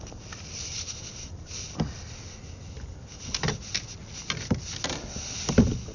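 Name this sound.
kayak knocks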